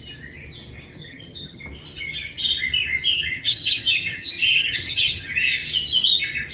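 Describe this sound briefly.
Songbirds chirping and twittering from a nature video playing through the TV speakers: rapid runs of short high chirps with a few brief lulls.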